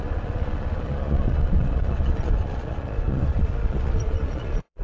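Golf-cart shuttle driving along a path: a low rumble with a thin steady whine from the cart. The sound cuts out for an instant near the end.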